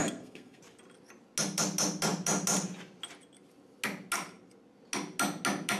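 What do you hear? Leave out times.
A hammer strikes a thin steel wedge driven behind a tapered roller bearing on a Land Rover LT77 gearbox layshaft, working the bearing off its seat without a puller.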